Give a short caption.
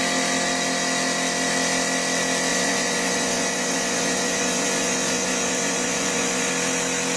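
CNC wood lathe running steadily as its cutter turns a long round wooden spindle: a constant machine whine of several fixed tones over the hiss of the wood being cut.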